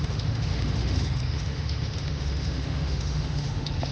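Breaded squid rings deep-frying in hot oil: a steady sizzle with fine, scattered crackling, over a low steady rumble.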